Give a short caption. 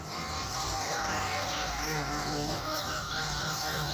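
Asian giant hornet buzzing, wavering in pitch.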